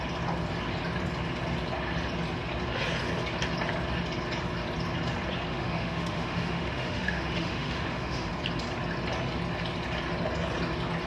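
Steady low hiss and hum of room noise, with a few faint clicks of a metal spoon and chopsticks against the bowl during quiet eating of noodle soup.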